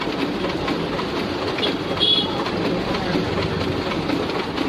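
Canon imageRUNNER Advance 6265 copier running a copy job, its document feeder pulling originals through: a steady mechanical rumble with rapid clicking. A short high chirp sounds about two seconds in.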